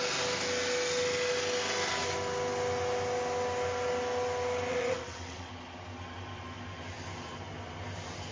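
Makor CST 6 brush sanding machine running, its motors and spinning brush rollers giving a steady whine with several held tones over a hiss. About five seconds in the sound drops abruptly to a quieter, lower running hum.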